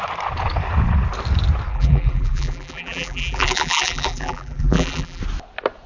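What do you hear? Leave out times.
Shotgun shots aimed at thrushes in flight: several sharp reports.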